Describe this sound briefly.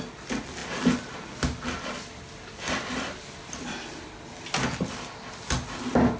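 Wooden spoon and other utensils mashing boiled potatoes in a glass bowl, knocking and scraping against the glass in irregular clicks and knocks.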